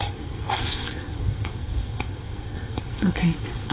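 Close-miked handling of an iPad in its case: a few light, scattered clicks and taps. Soft mouth and breath sounds come between them, and a brief voiced murmur near the end.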